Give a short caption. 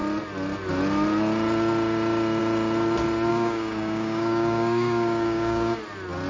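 Warm two-stroke engine of a Spear and Jackson petrol strimmer held at full throttle.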